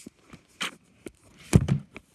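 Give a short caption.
Handling noise.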